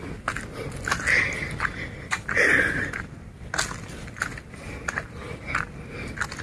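Footsteps crunching on dry fallen leaves and twigs on a dirt trail, a faint, irregular crackle with a louder rustle about two and a half seconds in.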